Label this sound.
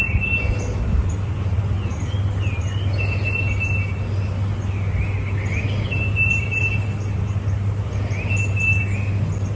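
songbirds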